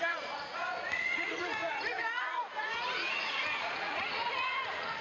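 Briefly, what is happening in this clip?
Basketball game sounds in a gym: sneakers squeaking on the hardwood floor again and again.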